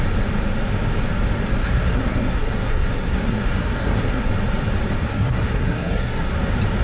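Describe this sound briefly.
Steady engine and tyre rumble of a car driving, heard from inside its cabin.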